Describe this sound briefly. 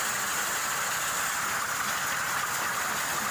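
Engine-driven corn sheller running steadily, threshing kernels from unhusked corn ears in one continuous mechanical din.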